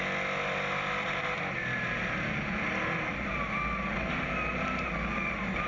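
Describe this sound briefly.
A crate modified race car's V8 engine running hard at racing speed, heard from inside the cockpit.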